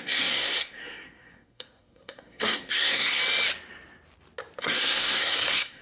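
Power drill with a 4 mm hex bit running in three short bursts of about a second each, backing out bolts on an electric moped's frame.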